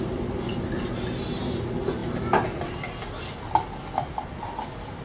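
Carbonated home-brewed Irish red ale poured from a bottle into a pint glass: a faint steady trickle for the first two and a half seconds or so, then a few small ticks.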